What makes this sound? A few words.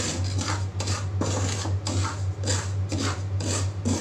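spatula stirring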